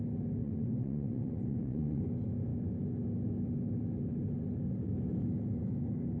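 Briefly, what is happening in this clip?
Steady, loud engine drone and rushing air inside the cabin of an Airbus A319 climbing out through cloud, with a constant low hum.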